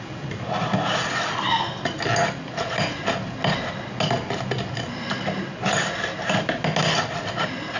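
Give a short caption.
Ashford wooden drum carder at work as fleece is fed and pressed onto its toothed drums: a dry rasping and scraping of the carding teeth through the wool.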